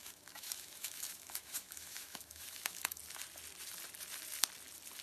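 Crinkly black plastic packaging wrap being handled, pulled and cut open with scissors: irregular crackling and crinkling, with one sharp snap about four and a half seconds in.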